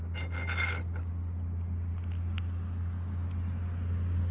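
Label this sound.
machine hum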